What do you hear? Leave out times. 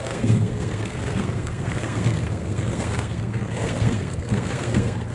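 Wind rumbling on the microphone over the tread of a column of soldiers marching on a gravel path.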